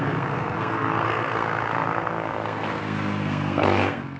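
Engine of a motor vehicle passing close by on the road: a steady pitched hum that swells to its loudest near the end, dips a little in pitch, then falls away.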